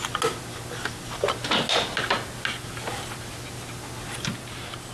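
Scattered light clicks and taps of metal parts being handled as a Hall effect sensor plate is set loosely in a motorcycle engine's front cover, several close together about two seconds in.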